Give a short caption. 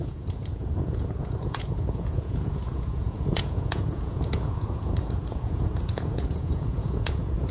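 Wood campfire crackling: irregular sharp pops over a low, steady rumble.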